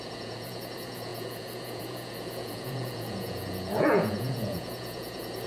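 Steady faint hiss and hum, with one brief, low, rough animal call, a growl or bark, peaking about four seconds in.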